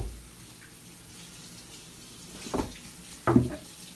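Kitchen faucet running steadily into the sink. Three short, loud mouth noises come near the end, the last two the loudest.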